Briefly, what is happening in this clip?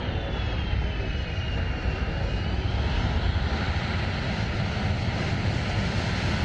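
The four Pratt & Whitney F117 turbofans of a Boeing C-17 Globemaster III running loud on the landing roll under reverse thrust.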